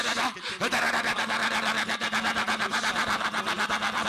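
A man praying in tongues loudly into a microphone: a rapid, unbroken run of repeated syllables, with a brief pause for breath about half a second in.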